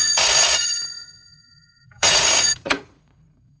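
Desk telephone ringing twice, the second ring cut short, then a short click as the receiver is picked up.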